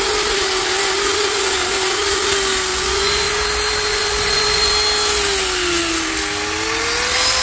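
Electric power file (narrow-belt sander) running steadily, its abrasive belt grinding a steel spanner into a sharp carving blade. The motor's pitch sags about five and a half seconds in and climbs back near the end.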